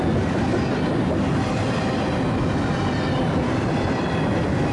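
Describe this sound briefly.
Empty double-stack intermodal well cars of a freight train rolling past close by: a loud, steady rumble of steel wheels on the rails, with a rhythmic clickety-clack as the wheels cross rail joints.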